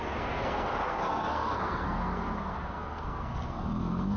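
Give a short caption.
Cars pulling out onto a road and accelerating away one after another. First a red classic Ford Escort revs up through the gears.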